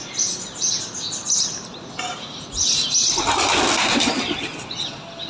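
Pigeons' wings flapping in a flurry for about two seconds, starting about two and a half seconds in, with small birds chirping around them.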